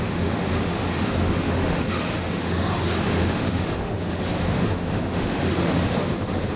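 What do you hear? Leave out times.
Boat engine droning steadily under the rush of water along the hull, with wind buffeting the microphone.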